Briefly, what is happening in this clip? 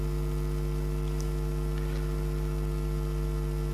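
Steady electrical mains hum: a low, unchanging drone with a ladder of higher overtones above it.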